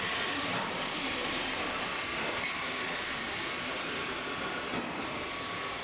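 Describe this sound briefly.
Boatyard workshop ambience: a steady run of machinery noise with faint high steady whines, small knocks and indistinct voices.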